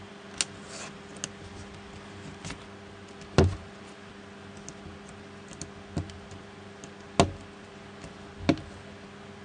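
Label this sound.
plastic bricks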